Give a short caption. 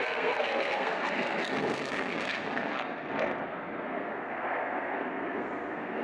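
F-22 Raptor's twin Pratt & Whitney F119 turbofans in afterburner during a flying display.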